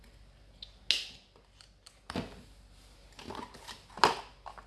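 A small plastic cream tube being handled: its flip-top cap snapped shut and the tube set down on a glass tabletop, giving a handful of sharp clicks and taps with some rustling. The loudest clicks come about a second in and about four seconds in.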